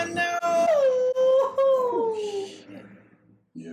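A long, high wailing cry from one voice, its pitch sliding slowly down and fading out about two and a half seconds in.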